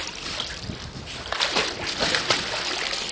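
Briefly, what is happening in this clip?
A yellow Labrador retriever swimming and paddling hard in a pool, its legs splashing and sloshing the water continuously in uneven surges.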